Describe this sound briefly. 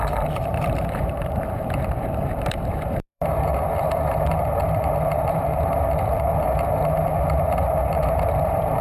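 Wind rushing over a bicycle-mounted camera's microphone, with tyre noise on the asphalt.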